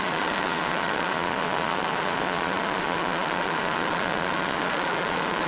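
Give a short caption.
Old Meadows circular sawmill running: the belt-driven drive and the large spinning blade make a loud, steady mechanical hum.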